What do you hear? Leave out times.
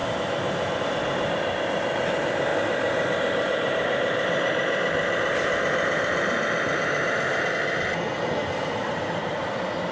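A radio-controlled MAN semi truck's onboard sound module playing a diesel engine running steadily as the truck drives past.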